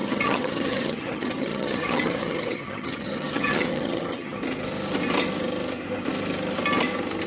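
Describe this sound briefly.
Single-punch tablet press running, pressing heart-shaped candy tablets.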